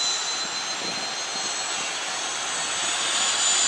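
Military Super Puma-family helicopter's turbine engines running on the ground, a steady high whine over a rushing noise, growing somewhat louder near the end.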